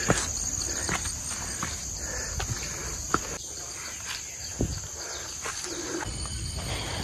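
Footsteps on a dirt hiking trail, roughly one step a second, over a steady high-pitched insect drone.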